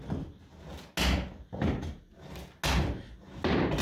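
Hammer blows on an old plywood roof panel and its wooden framing, struck roughly once a second, knocking the nailed panel loose so it can be taken off.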